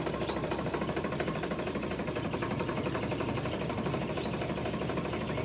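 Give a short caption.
Sonalika 745 tractor's three-cylinder diesel engine running steadily with a knocking clatter just after starting.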